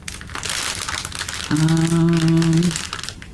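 Clear plastic wrapping crinkling as a bundle of diamond-painting drill packets is handled and turned. About one and a half seconds in, a person gives a steady hummed "hmm" lasting about a second.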